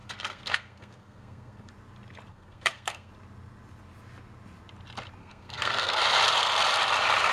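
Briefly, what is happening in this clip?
Battery-powered Trackmaster toy trains running on plastic track.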